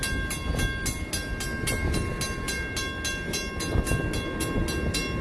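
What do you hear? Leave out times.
Freight cars rolling through a grade crossing, their wheels rumbling and clacking on the rails. Over them the crossing's WCH mechanical bell rings in fast, even strokes.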